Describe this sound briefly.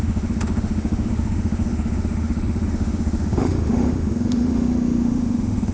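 Motorcycle engine running steadily at low revs close up, the bike creeping along a rough dirt trail.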